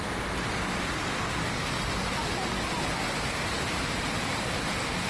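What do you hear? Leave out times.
Steady rushing of water from an indoor waterfall cascading down a stone wall into a pool.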